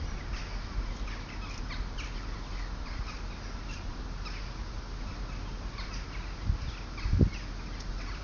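Small birds chirping at scattered intervals over a steady low outdoor rumble, with two brief low thumps near the end.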